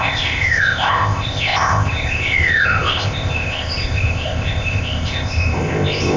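Several wild birds chirping: a few clear whistles that slide down in pitch in the first three seconds, among many short, high chirps.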